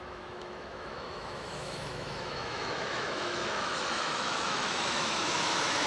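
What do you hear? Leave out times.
A formation of jet aircraft flying past.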